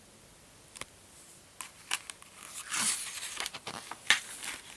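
A page of a hardcover picture book being turned by hand: paper rustling with a few sharp ticks, the rustle loudest about two and a half seconds in.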